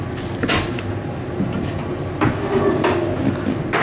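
Kittens scuffling at play on a wooden floor: four sharp knocks and scuffs, the loudest near the end, over a steady low room hum.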